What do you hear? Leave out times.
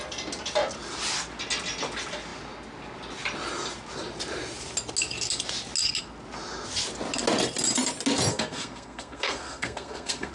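Engine hoist lifting a Jeep 4.0 inline-six out of the engine bay.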